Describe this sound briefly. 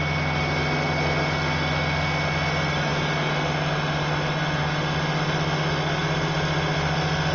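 Steady whirring hum of a small electric motor and fan, unchanging throughout.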